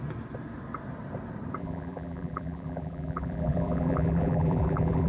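A VW ID.3's turn-signal indicator ticking steadily, about one tick every 0.8 seconds, over low road and tyre rumble in the car's cabin. The rumble grows louder over the last couple of seconds as the car picks up speed.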